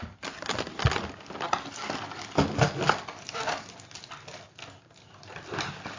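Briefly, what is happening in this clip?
Cardboard doll box and its packaging rustling and crinkling as they are handled, with scattered irregular clicks and scrapes.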